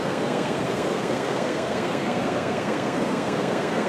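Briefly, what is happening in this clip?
Steady rush of a stream pouring over and through a low concrete bridge, with whitewater spilling off the bridge's edge.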